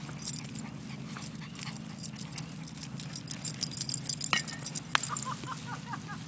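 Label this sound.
dog tags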